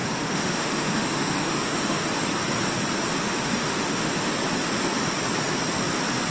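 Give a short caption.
Steady, even hiss with a thin high-pitched band on top, unchanging throughout; no heron call.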